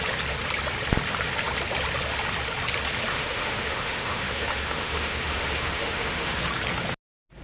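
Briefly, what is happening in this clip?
Water splashing and trickling steadily from a landscaped garden water feature, spilling over rocks and out of bubbling urns and basins.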